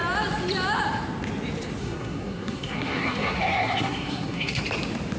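Footballers calling out to each other across an open court during play, in two spells of shouting, with a sharp knock of a ball being kicked about four and a half seconds in.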